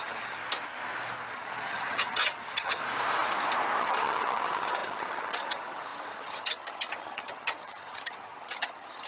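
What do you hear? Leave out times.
Sharp metallic clinks and taps, a dozen or so scattered irregularly, as a bolt is worked out of the steel plow mounting bracket of a Snapper LT11 garden tractor.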